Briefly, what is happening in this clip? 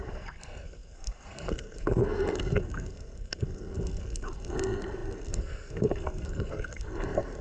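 Underwater sound picked up by a camera moving through the water.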